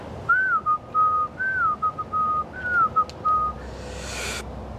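A person whistling a short tune: a rising-and-falling note followed by a held note, repeated three times over about three seconds. Then a brief hiss of about a second.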